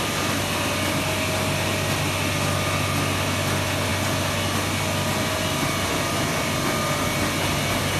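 Roland Rekord single-colour sheetfed offset press running: a steady mechanical hum with a constant whine over it.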